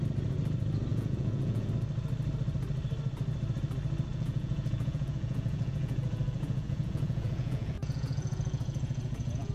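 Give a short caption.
A small engine running steadily at an even speed, its low drone holding level without revving.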